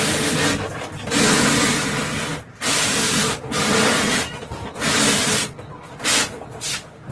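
Foam cooler box scraping and rubbing on a concrete floor as it is turned by hand, in irregular bursts of about a second each with short pauses between.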